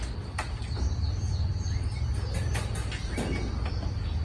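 Outdoor background of birds chirping over a low steady rumble, with a few light clicks of spoons against plates and bowls.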